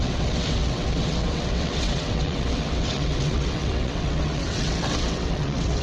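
Diesel engine of a hydraulic excavator running steadily with a low throb and hum during demolition. A louder burst of noise comes near the end.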